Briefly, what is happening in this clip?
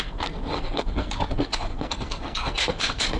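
Close-miked crunching and chewing of a crisp, crumbly puffed snack, a steady run of crackly bites and crunches.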